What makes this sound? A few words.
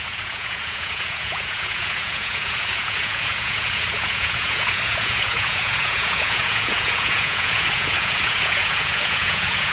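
waterfall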